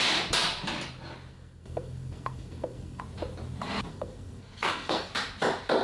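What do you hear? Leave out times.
Light 3D-printed plastic pieces being slid and set down on a floor.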